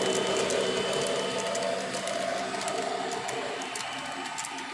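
Model freight cars rolling past on three-rail O-gauge track: a steady rolling rumble with quick, irregular clicks from the wheels over the rail joints, fading as the end of the train goes by.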